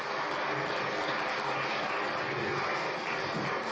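Audience applauding, steady throughout.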